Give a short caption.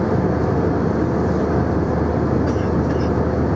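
Steady cabin noise of an Airbus A321-200 airliner at cruise altitude, heard from a passenger seat: an even, unchanging rush of airflow and engine noise, heaviest in the low range.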